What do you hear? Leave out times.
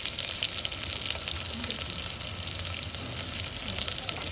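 Chopped onions and small onions frying in hot oil in a pot: a steady crackling sizzle.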